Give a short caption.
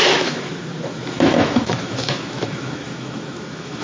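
Bullet-style personal blender running at full speed as it blends a fruit smoothie.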